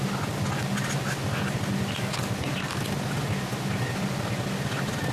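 Marker tip tapping and stroking on paper: a few light clicks about halfway through, over a steady low hum.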